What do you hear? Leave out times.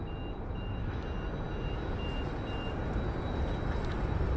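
Boeing KC-135R Stratotanker's four CFM56 turbofans running at taxi power.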